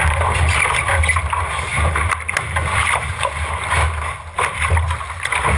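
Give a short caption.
Water rushing and slapping against the hull of an RS600 sailing dinghy as it sails fast through chop, with frequent sharp hits of spray and waves on the deck. Wind buffets the deck-mounted camera's microphone in a steady low rumble.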